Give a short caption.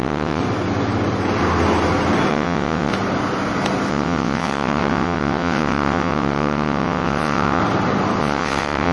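XGMA crawler excavator's diesel engine running steadily with a constant hum while its rotating timber grapple handles logs.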